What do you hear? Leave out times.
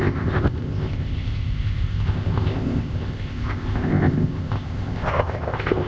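A truck engine running under load on a trail, its revs wavering up and down, with wind buffeting the microphone and scattered knocks and crunches from the vehicle over rough ground.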